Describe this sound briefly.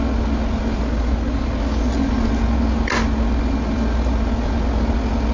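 Steady low hum of an electric hot pot simmering a pot of sour soup.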